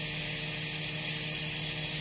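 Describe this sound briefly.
Heavy construction machinery's diesel engine running steadily: a constant hum with a hiss over it and no strikes or changes in pace.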